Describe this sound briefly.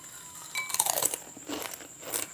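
Close-miked crunching and chewing of Kurkure and Lay's chips, in irregular crunches with a few louder bites, as fingers pick the snacks out of a glass bowl.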